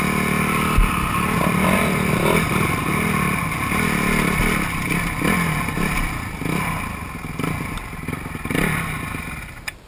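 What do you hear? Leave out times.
Dirt bike engine running under varying throttle as it climbs a rough, rocky trail, heard close from the bike itself, with occasional clatter and knocks from the rough ground.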